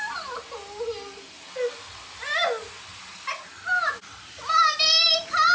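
A young girl crying and whimpering in short bursts, then two louder, drawn-out wails near the end, in a small tiled bathroom.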